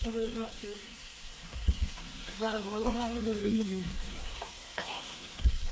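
Beef and onions sizzling in hot mustard oil in a wok while a spoon stirs and scrapes. Spoon knocks on the pan and steel pot several times, mostly in the second half. A wavering low tone comes and goes underneath.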